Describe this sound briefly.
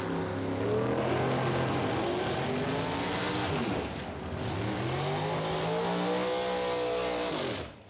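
Super Comp dragster's V8 engine idling loudly on the starting line.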